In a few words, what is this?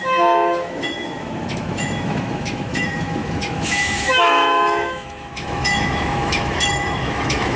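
train horn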